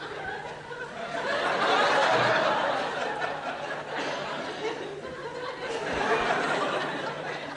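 Audience laughter. It swells to a peak about one and a half seconds in, eases off, then rises again a little past the middle.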